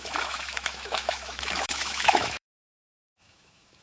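A hooked bass thrashing and splashing at the water's surface, a run of irregular splashes lasting about two and a half seconds that cuts off suddenly.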